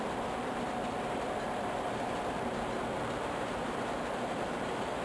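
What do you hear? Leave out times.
Loud, steady engine-room noise of a large two-stroke MAN B&W marine diesel and its Mitsubishi MET turbocharger running.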